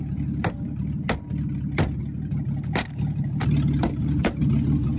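A car engine idling steadily, with sharp clicks at irregular intervals, about two a second.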